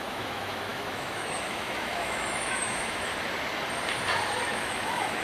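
Steady city street traffic noise, a continuous hum and rush of passing vehicles with faint voices mixed in.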